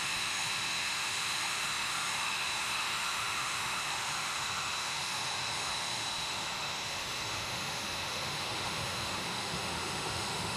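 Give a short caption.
F-22 Raptor's twin Pratt & Whitney F119 turbofan engines running at taxi power: a steady, loud jet whine with high, piercing tones over a rushing roar.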